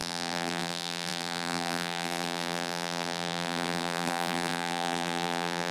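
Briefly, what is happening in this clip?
Several small go-kart engines running around an indoor track, the sound rising and falling in waves as karts pass.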